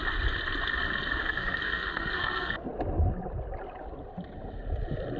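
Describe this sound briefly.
Water sloshing, gurgling and splashing, heard through a GoPro's microphone while snorkelling.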